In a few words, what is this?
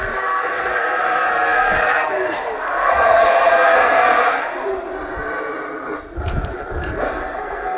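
howler monkey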